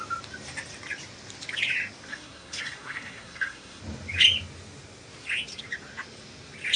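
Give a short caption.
Pet budgerigars chirping.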